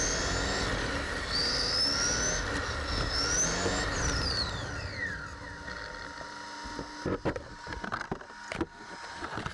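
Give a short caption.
Radio-controlled F1 car's motor whining up again and again as it accelerates, each rising whine cut short, over a constant rumble of tyres and drivetrain close to the onboard camera.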